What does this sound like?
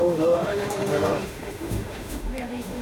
Soundscapes > Urban
bells's seller sohia market
A man is selling bells at Sophia open air market. Voices, men and women voices, different little bells.